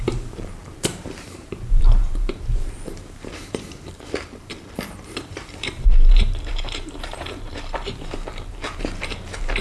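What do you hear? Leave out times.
Close-miked eating: biting into a Subway turkey breast and chicken slices wrap and chewing it, with many small wet clicks from the mouth throughout.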